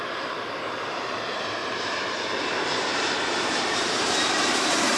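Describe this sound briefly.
Twin-engine regional jet on final approach passing low overhead.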